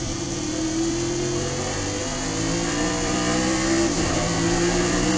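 Chevrolet Nova race car's engine at speed, heard as a low drone from the onboard camera inside the car. Its pitch rises slowly as the car accelerates, with a brief break in the note about four seconds in.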